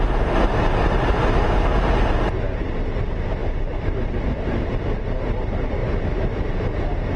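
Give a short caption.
Steady rush of airflow and engine noise on the flight deck of an Airbus A380 in flight.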